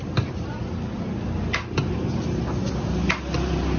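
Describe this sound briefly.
Steel ladle and platters knocking and clinking now and then, sharp single strikes at uneven intervals, over a steady low background rumble.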